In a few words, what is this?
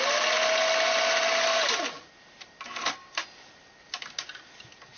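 sewing machine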